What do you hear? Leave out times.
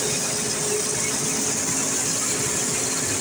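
Small rice milling machine running steadily: a constant mechanical drone with a steady hiss over it as milled rice pours from its chute into a tin can.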